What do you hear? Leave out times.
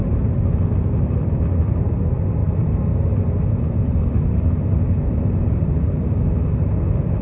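Airbus A320 takeoff heard from the cabin: jet engines at takeoff thrust with a steady hum over a heavy runway rumble.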